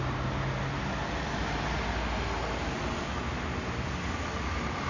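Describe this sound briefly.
Old Škoda trolleybus standing with its doors open, giving off a steady low hum that shifts in pitch now and then, over the noise of street traffic.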